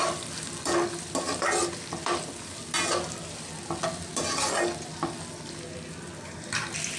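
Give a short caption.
Chopped red onions sizzling in hot oil in a pan.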